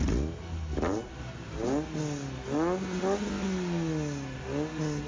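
Lotus Elise S1's Rover K-series four-cylinder engine being revved in repeated short throttle blips through a stainless twin-tip exhaust, each blip a quick rise and fall in pitch, six or seven in all.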